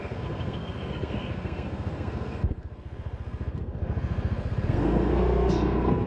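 Motorbike engine running with a rapid, even throb. It drops suddenly a little before the middle, then grows louder about five seconds in, with a steady whine on top.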